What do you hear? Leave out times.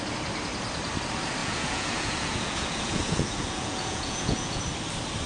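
Diesel-electric locomotive hauling a passenger train slowly into a station: a steady engine drone with wheels rumbling on the rails and irregular low thumps.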